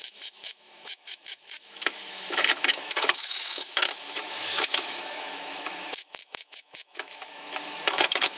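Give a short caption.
Hand tool scraping and brushing bare steel around a welded repair patch on a car's inner wheel tub, in runs of quick scratchy strokes with short pauses between them.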